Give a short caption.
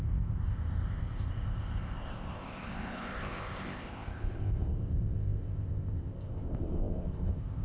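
Car driving on a city road: steady engine, tyre and wind rumble.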